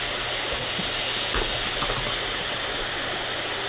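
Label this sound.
computer keyboard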